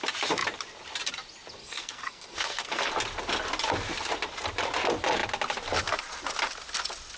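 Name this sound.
dry plant material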